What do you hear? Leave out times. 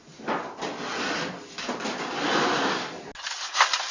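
LG clothes dryer being pushed sideways across a tile floor.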